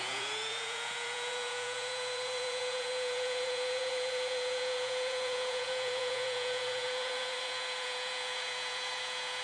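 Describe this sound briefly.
A small hand-held router, after a couple of brief clicks, spins up quickly to a steady high whine as it routes the saddle slot in an acoustic guitar's bridge through a template.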